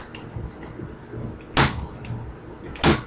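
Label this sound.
spark igniter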